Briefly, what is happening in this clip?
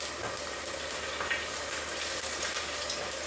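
A garlic clove and a rosemary sprig sizzle in hot vegetable oil in a non-stick frying pan while a silicone spatula pushes them around, flavouring the oil.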